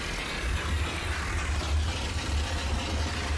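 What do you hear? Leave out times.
Steam car-wash machine in use: a steady hiss of steam jetting from the spray nozzle.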